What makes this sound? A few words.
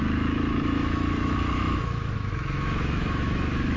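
motorcycle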